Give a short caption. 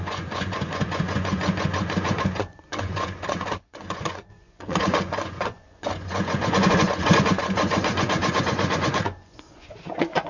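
Hightex 7138 industrial compound-feed walking foot sewing machine, driven by its servo motor, stitching through thick layers of denim in a series of runs with short stops between them, each run a rapid stitch-by-stitch ticking. It sews over the six- and eight-layer seam lumps with no trouble.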